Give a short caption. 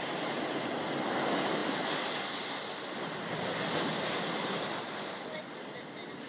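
Small ocean waves breaking and washing up a sandy beach.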